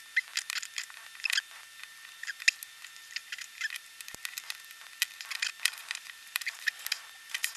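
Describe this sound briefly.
Irregular small plastic clicks, snaps and taps of a mobile phone being taken apart by hand: housing clips prying loose, a small screwdriver working, and parts set down on a silicone mat. The clicks come in bursts.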